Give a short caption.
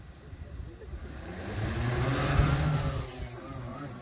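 Large multirotor crop-spraying drone spinning up its rotors and lifting off.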